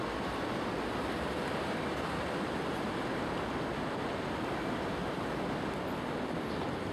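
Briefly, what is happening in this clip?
Steady rushing of river water flowing fast beneath a footbridge, an even unbroken noise.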